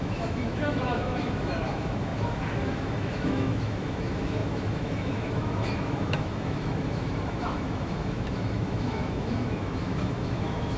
"Terrace at sunset with swallows and guitar recording in the background in the time of COVID19" Soundscape
Chapter CLXXVII of Ascolto il tuo cuore, città. I listen to your heart, city
Monday June 28th 2021. Fixed position on an internal terrace at San Salvario district Turin, More than one year and three months after emergency disposition due to the epidemic of COVID19.
Start at 9:12 p.m. end at 9:24 p.m. duration of recording 13'36'', sunset time at 09:20.
Piemonte, Italia, 28 June 2021